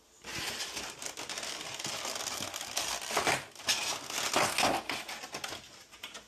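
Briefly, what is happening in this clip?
Unboxing packaging noise: a cardboard box is opened and a clear plastic blister tray of miniatures is pulled out and handled, crinkling and crackling with irregular rustles and sharp clicks.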